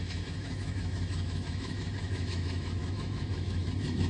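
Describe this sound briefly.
Twin ALCO diesel locomotives hauling a passenger train, their engine rumble growing louder as the train approaches.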